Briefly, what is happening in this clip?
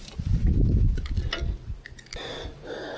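Low, uneven rumbling of wind and handling noise on a body-worn camera microphone as the wearer moves.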